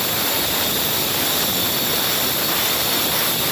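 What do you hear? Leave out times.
Handheld electric disc cutter cutting into a masonry wall: a loud, steady, high motor whine over harsh grinding.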